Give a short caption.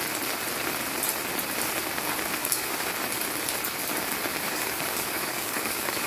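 Steady monsoon-season rain falling on leafy plants: an even hiss with individual drop hits ticking through it.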